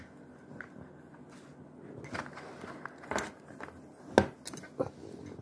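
Rose-ringed parakeet pecking at the metal cap of a water bottle: a few irregular sharp clicks and taps, the loudest about four seconds in.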